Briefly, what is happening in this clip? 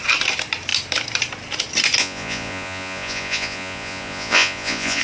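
Hard plastic parts of a toy robot clicking and rattling as they are handled and pulled apart.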